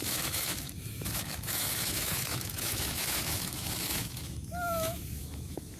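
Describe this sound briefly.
Thin plastic bag crinkling and rustling in irregular bursts as it is handled and opened.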